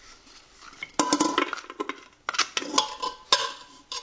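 A knife scraping and knocking against the rim of a metal cooking pot as chopped garlic is pushed in. The pot rings briefly after each knock, and the knocks come in a quick run from about a second in.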